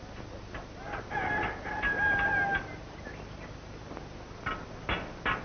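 A rooster crowing and hens clucking. From about four and a half seconds in, a hammer strikes iron on an anvil with ringing blows about twice a second; these are the loudest sounds.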